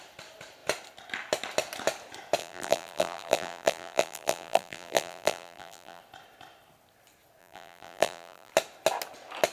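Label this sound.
paintball marker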